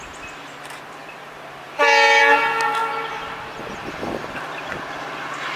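WDP4D diesel locomotive sounding one short horn blast, about half a second long, about one and a half seconds in, trailing off briefly afterwards. It sounds over the faint steady running of the approaching train.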